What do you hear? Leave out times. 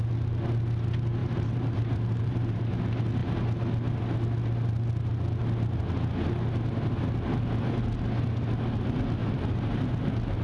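Ryko SoftGloss XS 2 car wash air dryers blowing steadily, heard from inside the vehicle's cabin.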